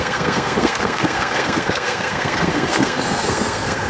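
Boat engine idling steadily, with a few light knocks as the stingray is handled on the deck.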